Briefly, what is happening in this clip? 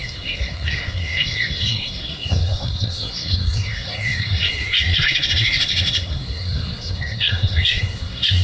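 Woodland birds chirping.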